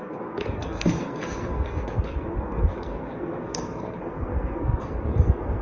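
Close-miked eating sounds: biting and chewing pieces of fried chicken pulled off the bone, with scattered small wet clicks and smacks from the mouth.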